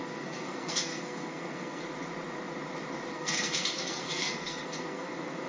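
Kitchen items being handled on a worktop: a single sharp click, then a rattling clatter lasting about a second and a half, over a steady hum.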